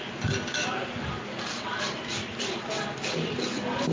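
Metal spoon scraping the flesh out of a potato half into a glass bowl, in quick repeated strokes about four a second. In the first second there are a couple of sharp clinks of metal on glass.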